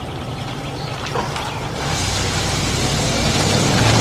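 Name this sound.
car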